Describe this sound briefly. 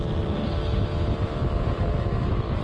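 Dirt bike engine running at speed, its note rising and falling with the throttle, under heavy wind buffeting on the microphone.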